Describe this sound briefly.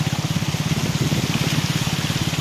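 A motor vehicle's engine running steadily as it moves through flood water.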